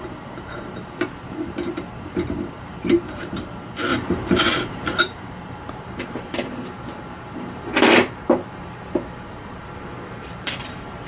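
Short metal clicks, clinks and scrapes of long steel through-bolts being handled and slid through an electric motor's housing during reassembly. There is one louder clank past the middle, followed quickly by two lighter knocks.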